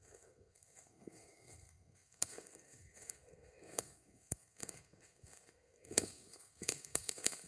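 Footsteps through dry leaf litter on a forest floor, with irregular rustling and crunching and twigs cracking underfoot. The snaps come thickest a little past the middle.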